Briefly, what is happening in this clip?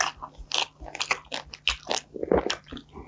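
Close-miked eating: a person biting and chewing a thick-crust pizza slice, with a dense, irregular run of sharp crunches and softer chewing sounds in between.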